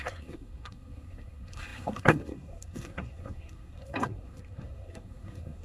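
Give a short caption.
Cast net being handled on the deck of a wooden boat: irregular sharp clicks and knocks as the weighted net and catch are shifted over the boards.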